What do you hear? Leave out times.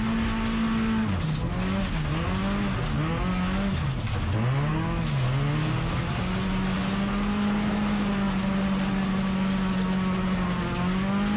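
Folk-race car's engine heard from inside the cabin under hard racing load, its pitch repeatedly climbing and dropping with gear changes and throttle lifts.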